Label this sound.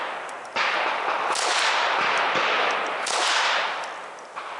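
pistol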